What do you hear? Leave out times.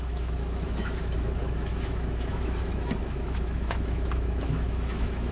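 Fishing boat's engine running steadily: a constant low drone with a faint steady hum above it, and a few light clicks.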